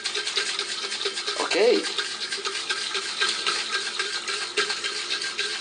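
A small amount of just-boiled water sloshing inside a sealed insulated metal mug that is being shaken hard: a rapid, uneven rattling swish.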